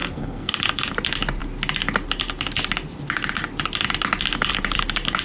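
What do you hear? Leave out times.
Continuous fast typing on a custom mechanical keyboard: a Project Keyboards Sirius case with a POM plate and 2 mm case foam, lubed and filmed Tealios v2 linear switches, lubed stabilizers and GMK keycaps, keystrokes following one another quickly.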